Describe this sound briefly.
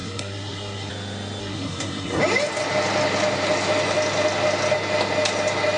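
Metal lathe boring out a hole in an aluminium disc with an insert-tipped boring bar.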